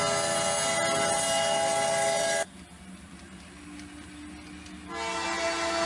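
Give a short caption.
HO scale model diesel locomotive sound: a multi-note horn sounding over a low engine rumble.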